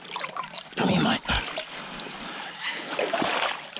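Shallow river water sloshing and trickling around a Murray cod held in lip grips at the water's edge, with a louder rush of water noise about a second in.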